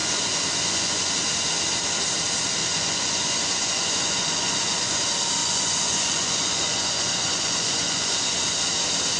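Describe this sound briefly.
Steady drone of running textile-mill machinery: an even rush of noise with several steady whining tones over it, unchanging throughout.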